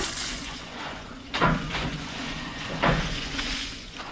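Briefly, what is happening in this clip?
Snow being packed by gloved hands into a metal steamer pot, crunching and crumbling, with a few sharper crunches.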